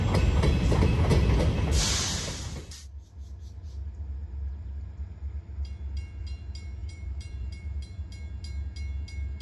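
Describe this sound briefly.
Freight train with EMD diesel locomotives.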